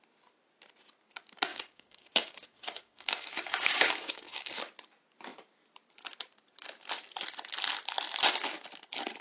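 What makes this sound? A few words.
card pack wrapper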